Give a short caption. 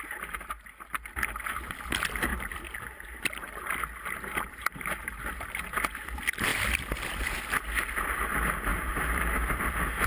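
Sea water rushing and splashing along a surfboard as it rides a small wave, picked up right at the water by a camera on the board's nose, with wind buffeting the microphone.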